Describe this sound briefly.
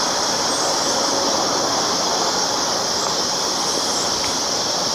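Steady chorus of crickets and other insects, over the low rumble of freight cars rolling by on the track.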